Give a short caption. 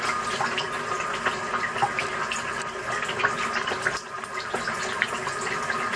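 Water sloshing and splashing inside a front-loading washing machine drum as it turns, heard from inside the drum.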